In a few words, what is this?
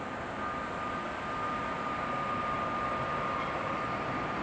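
freight train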